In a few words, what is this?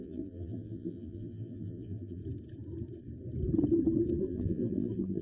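scuba bubbles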